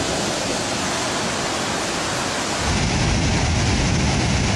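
Water rushing down a dam spillway in a steady, even hiss; about three seconds in it cuts to a louder, deeper rumble of muddy floodwater pouring over falls.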